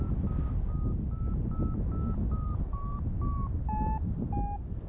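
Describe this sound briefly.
Paragliding variometer giving its climb tone.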